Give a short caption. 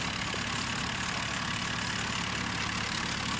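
Ferguson TEF-20 tractor's four-cylinder diesel engine running steadily while pulling a springtine grass harrow, growing gradually louder as the tractor comes closer.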